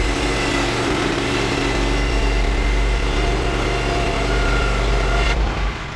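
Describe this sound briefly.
Band sawmill's gas engine running at full throttle while the blade cuts through a fir cant.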